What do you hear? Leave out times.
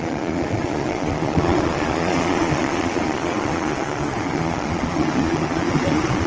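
Heavy ocean surf breaking on the shore: a steady, even rush of waves and churning foam.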